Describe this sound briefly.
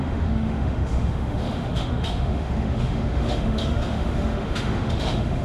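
Steady street traffic rumble.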